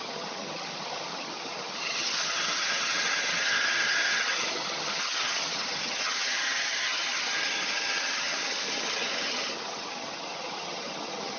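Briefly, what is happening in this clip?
Metal lathe running with a workpiece being cut as it spins: an even, rushing hiss over the machine's faint hum.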